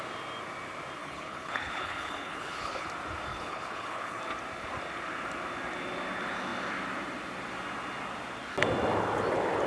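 Steady drone of a distant firefighting aircraft's engine over a forest fire, carrying a few steady tones. About nine seconds in, it gives way suddenly to louder, rougher noise.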